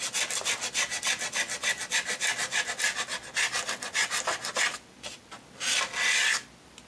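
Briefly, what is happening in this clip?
Sanding sponge rubbed in fast back-and-forth strokes over the plastic parts of a model aircraft, in several stretches with short pauses between them. The later stretches are louder and denser.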